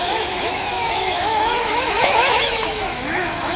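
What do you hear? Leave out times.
1/8-scale nitro RC buggy engines revving up and down, several high-pitched whines overlapping as the buggies race.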